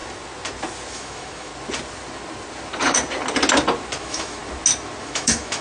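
Casino chips being picked up and set down on a felt craps layout: a cluster of soft clicks and clacks about halfway through, then two sharp single chip clinks near the end.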